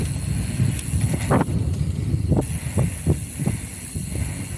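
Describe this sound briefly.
Full-suspension mountain bike riding along a dirt trail: a steady low rumble of tyres and wind on the microphone.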